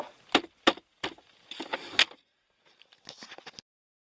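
Hard plastic dashboard trim being handled by hand: several sharp clicks and knocks over the first two seconds or so, a few lighter clicks near the end, then the sound cuts off.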